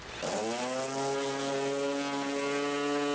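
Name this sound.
orbital sander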